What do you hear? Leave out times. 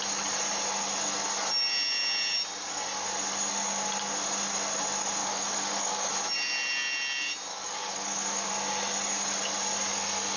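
Table saw running steadily while mitre cuts are made in walnut strips, with about three short cuts where the pitch of the sound changes as the blade goes through the wood.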